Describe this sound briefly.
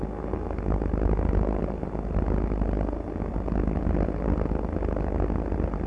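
Hughes H-4 Hercules flying boat's eight Pratt & Whitney R-4360 radial engines running as it moves on the water, a deep steady rumble and drone on an old film soundtrack.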